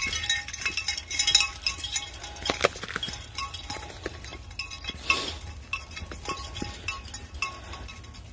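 Footsteps crunching and rustling through dry fallen leaves on a rocky trail, in an irregular walking rhythm. Light metallic clinking is mixed in.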